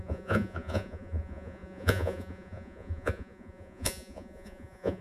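Sharp plastic clicks and knocks, about six spread unevenly, as a screwdriver prises at the locking clip of a condenser tumble dryer's drain pump housing to open it to the impeller. A steady low hum runs underneath.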